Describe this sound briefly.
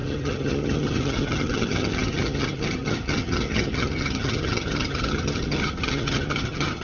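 A car engine idling just after being started, a steady low rumble.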